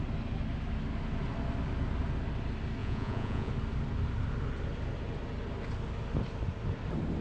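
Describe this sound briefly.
Steady low rumble of harbour ambience on a ferry pier.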